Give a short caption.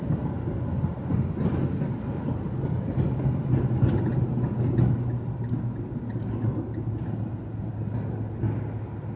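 Car cabin road noise at highway speed: steady tyre rumble with an engine drone.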